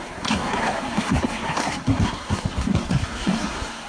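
Kayak hull with a paddler aboard scraping and bumping down a sandy stepped ramp into a lake, a rushing slide broken by irregular knocks, the heaviest about a second apart, as the boat reaches the water.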